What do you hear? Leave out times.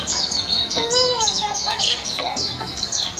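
Caged budgerigars chirping and warbling in fast, chattering runs that come and go several times, with scattered sharp clicks among them.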